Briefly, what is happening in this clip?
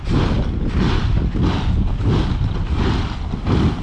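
Someone bouncing on a trampoline covered in hundreds of golf balls.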